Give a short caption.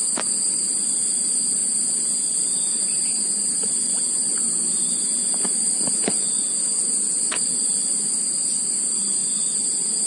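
Steady high-pitched drone of insects calling, with a handful of sharp clicks scattered through it.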